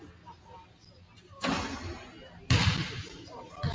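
Basketball bouncing on a hardwood gym floor: three separate bounces about a second apart, the second the loudest, each echoing in the large hall.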